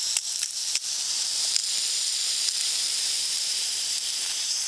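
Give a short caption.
Steady hiss of a pressurized water jet spraying.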